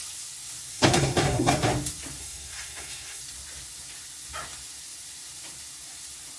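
Onion and grated carrot frying in a pan with a steady sizzle. About half a second in, a loud second of clattering and scraping as the spatula stirs the pan, and a single small knock later.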